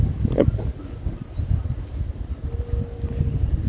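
A donkey grazing close up, cropping and chewing grass, heard as irregular low crunching and rustling.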